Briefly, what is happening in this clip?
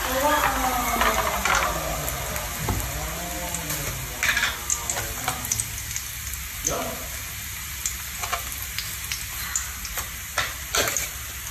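Minced garlic and spring onion sizzling in oil in a frying pan, stirred with a wooden spatula that scrapes and taps against the pan many times.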